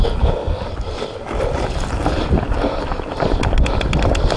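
Mountain bike rolling downhill over loose slate, with a steady low rumble from the tyres and bike. About three and a half seconds in comes a quick run of sharp clicks and knocks as the bike rattles over the stones.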